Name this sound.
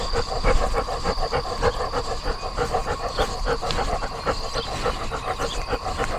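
dog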